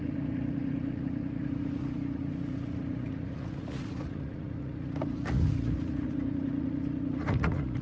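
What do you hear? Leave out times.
An engine idling steadily, with four loud clattering bangs of corrugated metal roofing sheets being pulled up and moved.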